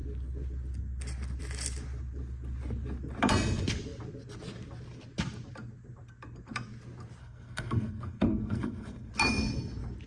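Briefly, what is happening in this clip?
Channel-lock pliers clinking and scraping on thin steel tubing as they grip and work back and forth the partly cut plug left where the hole saw bottomed out in a tube notcher. There are scattered metal clicks.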